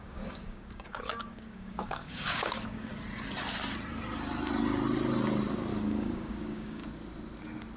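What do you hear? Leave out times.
Metal tools and chainsaw parts being handled during engine work: a few light clinks and scrapes.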